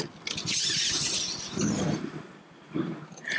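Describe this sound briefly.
Carbon fishing pole squeaking and rubbing in irregular bursts as it is handled and slid.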